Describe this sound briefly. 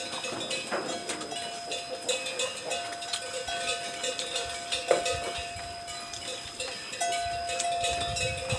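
Bells worn by grazing livestock clanking on and off, their ringing tones lingering and overlapping, with scattered sharp clicks.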